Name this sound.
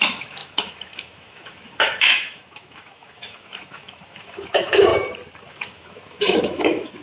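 dishes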